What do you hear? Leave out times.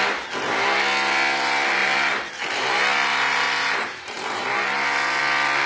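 Electric rotary hammer chiselling through ceramic bathroom wall tile, cutting the wall open at a detected hot-water-line leak.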